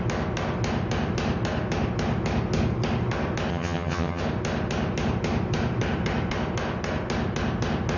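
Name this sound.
power hammer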